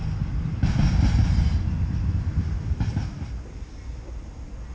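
Norfolk Southern double-stack freight train rolling past, a heavy low rumble of wheels on rail with louder surges about a second in and again near three seconds, then fading away.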